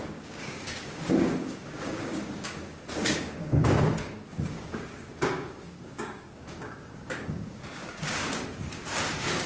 Berlin Kreuzberg Schlesische Str. - pediatrist
at the pediatrist, waiting room ambience
(tech note: olympus ls-5)